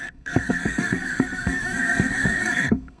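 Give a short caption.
Fishing reel drag paying out line in a long run as a hooked king salmon pulls against it.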